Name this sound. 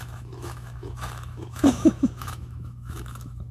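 chewing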